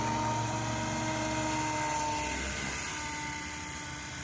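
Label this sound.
RC helicopter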